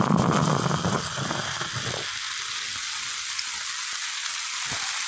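Soda pouring into a glass, with the pour tailing off about one and a half seconds in. The carbonation then keeps fizzing as a steady faint hiss, with small crackles of bursting bubbles.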